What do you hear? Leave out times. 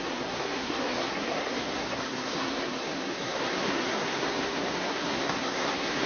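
Torrential thunderstorm rain pouring down, a dense, steady hiss that swells and eases gently.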